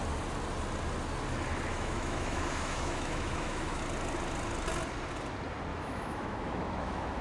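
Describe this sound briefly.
Subaru Legacy Touring Wagon's 2.0-litre flat-four boxer engine idling steadily, heard at the tailpipe.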